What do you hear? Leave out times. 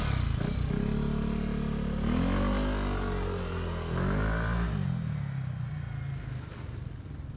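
Yamaha Aerox 155 scooter's single-cylinder engine through an aftermarket WF exhaust pipe.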